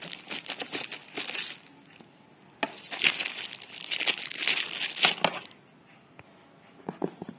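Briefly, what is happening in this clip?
Thin plastic packaging crinkling and rustling in three bursts as it is cut open with scissors and pulled off.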